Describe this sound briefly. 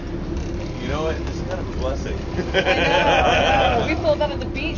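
A motorboat's engine drones steadily under wind and water noise.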